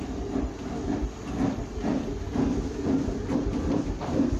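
Steam locomotive No. 504 standing at rest, heard up close: uneven mechanical pulsing with some hiss over a low rumble.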